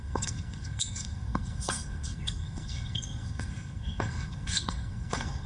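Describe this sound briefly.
Tennis rally on a hard court.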